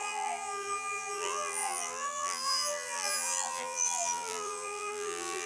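Siberian husky howling: long howls held on one note, then wavering and gliding up and down, with a second howling voice overlapping in the middle.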